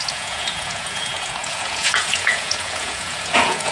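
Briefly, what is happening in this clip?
Chicken kabab patties frying in hot refined oil in a pan.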